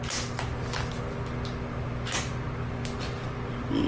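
Tarot cards being handled and laid down on a wooden table: a few short sharp clicks and snaps, the loudest a little past two seconds in, over a faint steady hum.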